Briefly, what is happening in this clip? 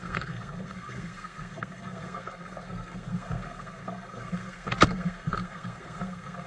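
Water rushing along the hull of a 420 sailing dinghy moving through chop, with several sharp slaps of waves against the hull.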